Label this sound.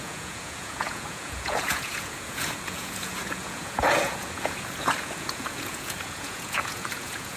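water splash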